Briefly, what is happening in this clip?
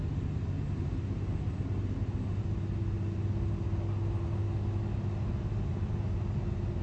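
Diesel limited express train running, heard from inside the passenger car.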